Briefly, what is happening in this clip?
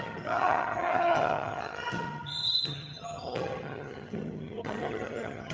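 A basketball dribbled on a gym floor, bouncing repeatedly, against voices of players and spectators calling out throughout, echoing in the hall.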